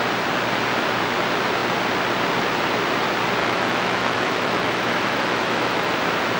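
Steady static hiss from a Dynamike CB radio's speaker in receive mode with the squelch open and no station transmitting, at an even level with a faint low hum underneath.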